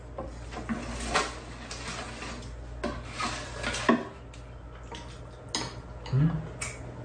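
Chopsticks and spoons clicking and scraping against stainless-steel bowls and a metal tray while eating, in scattered irregular clinks over a steady low hum.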